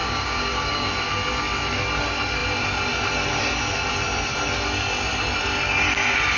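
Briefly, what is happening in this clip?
Electric stand mixer running with a steady motor whine as its dough hook kneads flour and water into bread dough.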